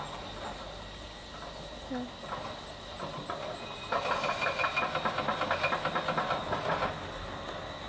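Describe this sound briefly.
Crumpled paper exercise books rustling and crackling as hands leaf through and unfold them, in two spells.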